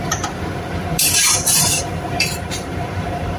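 A few short metallic clinks of kitchen utensils against pots or dishes, the loudest cluster about one and a half seconds in.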